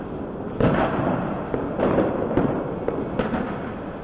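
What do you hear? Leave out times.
Aerial fireworks display: shells bursting in scattered single bangs.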